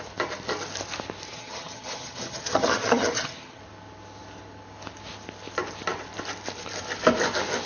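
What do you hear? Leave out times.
Long knife sawing slices off a smoked beef brisket point on a wooden end-grain cutting board, the blade rasping and crackling through the dark crusted bark.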